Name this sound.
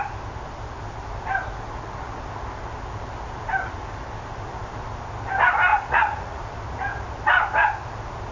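dog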